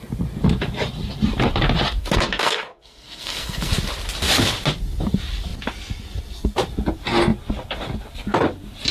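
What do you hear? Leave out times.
Things being handled and knocked about: irregular knocks, thuds and clatters with stretches of rustling.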